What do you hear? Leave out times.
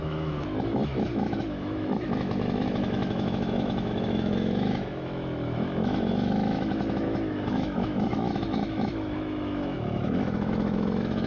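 Two-stroke dirt bike engine being ridden, revving up and down over and over with the throttle.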